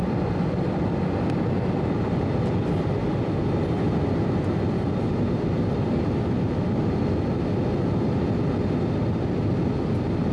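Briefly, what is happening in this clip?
Airbus A320 cabin noise on approach, heard from a window seat beside the wing: a steady rumble of the engines and rushing air, with a faint steady hum.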